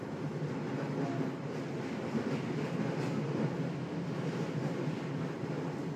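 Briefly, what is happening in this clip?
Commuter train heard from inside the passenger car: wheels running on the rails.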